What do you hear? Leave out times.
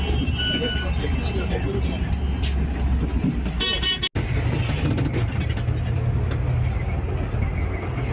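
Steady low rumble of a Volvo coach's engine and road noise heard from inside the cabin while driving.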